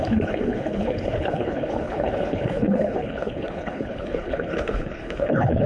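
Underwater sound heard through the camera: a steady muffled rush of water with scattered faint clicks, a short gurgle about two and a half seconds in and a louder gurgling burst about a second before the end.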